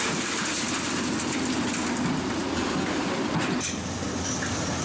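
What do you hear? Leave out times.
Hyundai crawler excavator's diesel engine running under load while its bucket breaks up a damaged concrete building, with concrete and rubble crashing and scraping down in a continuous din.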